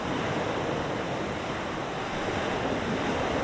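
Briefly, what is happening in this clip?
Mediterranean surf breaking and washing up the beach.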